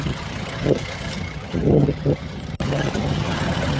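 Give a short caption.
Safari jeep driving along a rough dirt track.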